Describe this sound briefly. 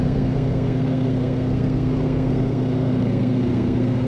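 Race car engine heard loud from inside the cockpit, running at a steady, even speed on the oval.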